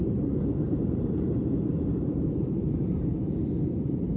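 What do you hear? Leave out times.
Cabin noise of a Boeing 737-700 in its climb after takeoff, heard from a window seat: the CFM56-7B engines and the airflow make a steady, low drone that does not change.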